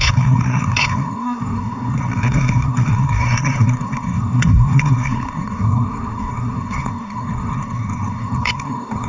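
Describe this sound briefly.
Multirotor drone's motors and propellers whirring steadily, heard through the camera on board.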